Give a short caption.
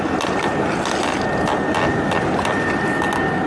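A dozen or more sharp, irregularly spaced clicks and ticks over steady background noise, with a faint thin high tone running underneath.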